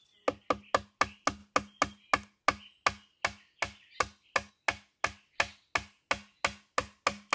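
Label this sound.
mallet on bamboo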